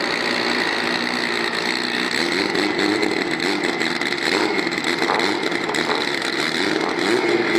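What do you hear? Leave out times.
Two race cars at a drag strip start line, the 1000 PS turbocharged VR6-engined Audi S3 and a Porsche 911, engines held at high revs with the pitch bouncing.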